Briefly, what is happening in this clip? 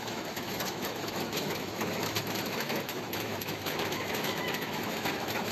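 Heavy rain falling steadily, pattering on leaves and hard surfaces.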